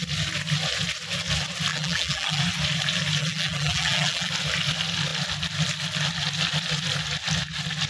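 Chicken legs sizzling steadily as they fry in hot oil in a pan, with a steady low hum underneath.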